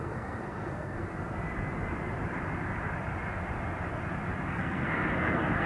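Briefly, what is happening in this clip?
Airbus A320 airliner's CFM56 turbofan engines on landing approach: a jet whine and rumble that grows louder as the aircraft nears, with a high tone that glides down in pitch as it passes.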